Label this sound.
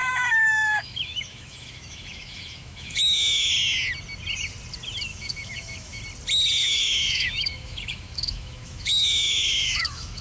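rooster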